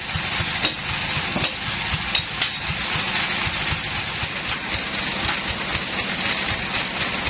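Band sawmill running steadily, its engine a fast low chugging under constant mechanical noise.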